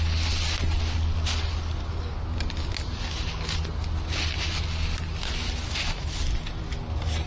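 Rustling in dry leaves and clothing with scattered sharp clicks and snaps as a downed whitetail buck is handled by its antlers, over a steady low rumble.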